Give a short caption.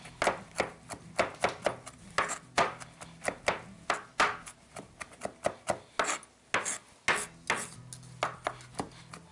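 Knife chopping garlic on a cutting board: a long run of quick, uneven taps of the blade against the board.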